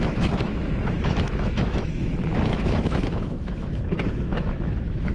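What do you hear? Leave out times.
Mountain bike ridden at race pace on a dirt trail: steady wind rush on the microphone with constant rattling and clatter over rough ground, and a thin high whir that comes and goes.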